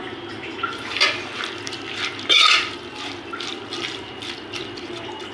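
A metal spoon stirring wet chopped spinach, tomato and lentils in water in a steel pressure cooker, with scattered scrapes and clinks against the pot. There is one louder clatter about two and a half seconds in.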